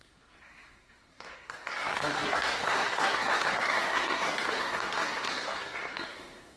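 Snooker audience applauding a century break. A sharp click comes just before the clapping starts, about one and a half seconds in, and the applause dies away near the end.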